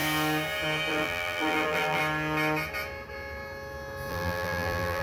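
Truck air horn blowing a low, steady note in long blasts broken by short gaps, stopping about three seconds in. After it, traffic engines running.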